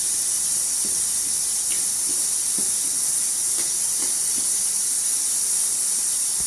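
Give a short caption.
A steady high-pitched hiss, constant and also present under the speech around it, like background recording noise. Faint, scattered soft rubs and taps sound beneath it as hands work flour and oil together in a steel bowl.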